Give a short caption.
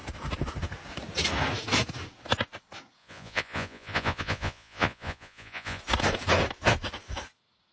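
Close, irregular scraping and knocking as a round plywood door is handled and pushed against packed snow while being fitted into a snow shelter's entrance.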